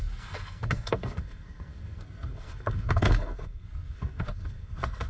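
Plastic glove box being refitted into a Nissan Navara's dashboard: scattered clicks and knocks of plastic parts, the loudest about three seconds in.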